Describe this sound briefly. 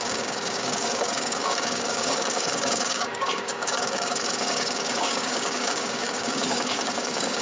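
An old steel chisel in an MPower FastTrack Mk2 guide being pushed back and forth over a coarse 100-grit abrasive plate to regrind its gouged bevel.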